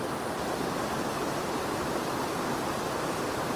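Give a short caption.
A brook rushing and cascading steadily, a constant even roar of moving water.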